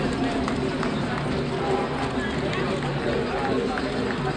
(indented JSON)
{
  "title": "Stadt-Mitte, Düsseldorf, Deutschland - Düsseldorf. Theodor Körner Street, City Marathon",
  "date": "2013-04-28 12:30:00",
  "description": "In the city center during the annual city marathon. The sounds of passengers speaking and encouraging the runners at the street which is blocked for the city. Nearby at the street a group of drummers playing.\nsoundmap nrw - topographic field recordings, social ambiences and art places",
  "latitude": "51.23",
  "longitude": "6.78",
  "altitude": "47",
  "timezone": "Europe/Berlin"
}